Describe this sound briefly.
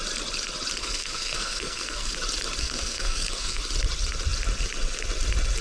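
Spinning reel being cranked on a fast retrieve, its mechanism ticking quickly and evenly, over a steady background hiss.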